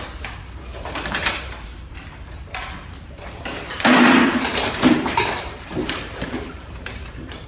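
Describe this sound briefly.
Sword blows striking shields in armoured sparring, each a sharp knock with a short hollow ring. A single hard hit comes early.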